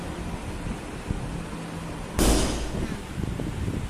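Handling noise as the paper notes in front of the phone are changed: a sudden loud rustle and knock about two and a half seconds in, dying away into smaller crackles. Before it, a faint steady hum.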